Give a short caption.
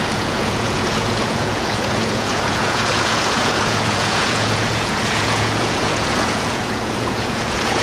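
Choppy sea and wind, with the low steady drone of a motor yacht's engines under the wash of its wake.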